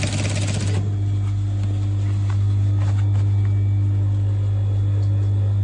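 Industrial flatbed sewing machine stitching through a thick corduroy hem, its rapid needle strokes stopping about half a second in. A steady low hum carries on after the stitching stops.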